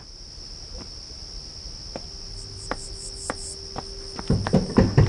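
Night ambience of crickets chirping steadily, fading in from silence, with a few soft thumps near the end.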